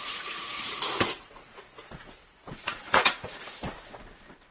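Paper rustling for about a second, then a few scattered knocks and clacks as meat trim is handled and set down, the loudest about three seconds in.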